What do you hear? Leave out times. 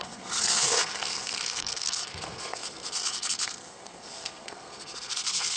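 Close rustling and pattering noises with sharp clicks.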